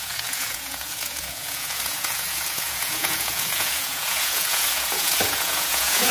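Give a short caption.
A wooden spatula stirring and mashing spiced potato filling in a hot nonstick frying pan: steady sizzling and scraping.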